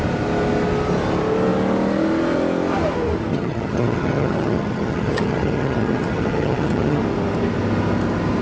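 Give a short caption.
Noble M400's twin-turbocharged 3.0-litre Ford Duratec V6 heard from inside the cabin under way on the highway.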